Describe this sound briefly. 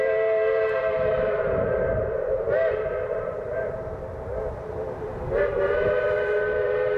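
Crosby chime whistle blowing long sustained blasts that sound a chord of several notes. The pitch sags and swells back several times as the whistle is eased off and opened up again.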